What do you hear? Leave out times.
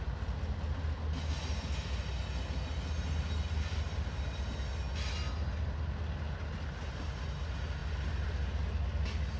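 Freight train rolling past close by.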